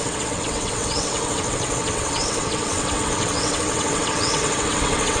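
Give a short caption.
Outdoor wildlife ambience.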